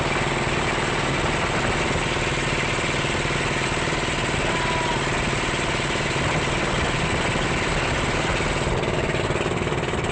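Engine of a motorized fishing boat (lansa) running at a steady speed while the boat is under way.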